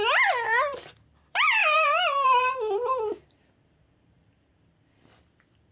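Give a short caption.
A deaf miniature Australian Shepherd gives two long, high whining cries whose pitch wavers up and down.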